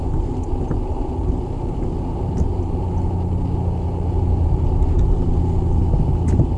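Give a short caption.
Steady low rumble of wind buffeting and handling noise on a walking action camera.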